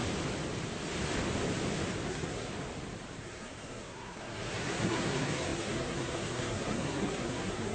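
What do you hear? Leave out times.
Ocean surf.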